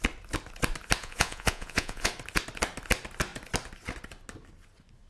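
A tarot deck being shuffled by hand: a quick run of card clicks and slaps, about five a second, that thins out and softens after about four and a half seconds.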